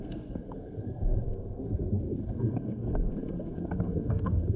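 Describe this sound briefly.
Scuba regulator breathing underwater.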